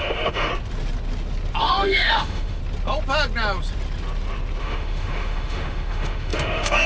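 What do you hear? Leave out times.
Truck engine rumbling steadily, heard inside the cab, under a CB radio conversation: a man talking into the handheld mic, with replies coming back thin and narrow over the radio speaker.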